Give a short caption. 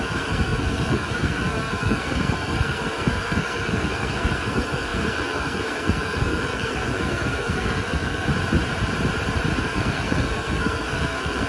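Dell Compellent SCV2020 storage array's cooling fans running steadily with a loud rushing whir and several fixed whining tones.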